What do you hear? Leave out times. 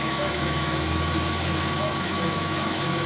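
Prusa Mendel 3D printer running a print, its stepper motors making a steady hum.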